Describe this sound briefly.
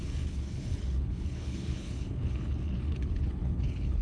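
Car cabin noise while driving.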